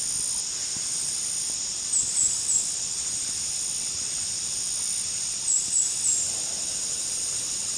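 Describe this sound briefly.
Steady high-pitched chorus of crickets and cicadas.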